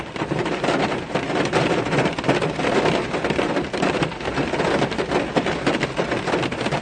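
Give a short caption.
Autumn rain falling on a car's roof and windows, heard from inside the car: a dense, steady patter of many small drop impacts.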